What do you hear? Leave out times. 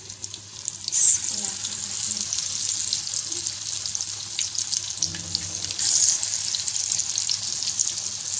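Spoonfuls of potato pakora batter going into hot oil in a karahi and deep-frying, the oil sizzling and crackling.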